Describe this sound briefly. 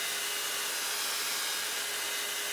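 Small handheld hair dryer switched on and running.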